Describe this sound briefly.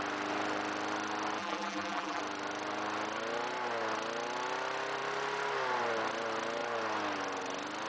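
Craftsman 4.5 Eager 1 push mower's single-cylinder four-stroke engine, just caught after a pull start, running at a steady speed.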